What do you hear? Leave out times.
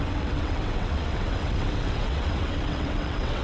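Steady rumble of busy multi-lane road traffic, cars and trucks passing, with a low hum that comes and goes.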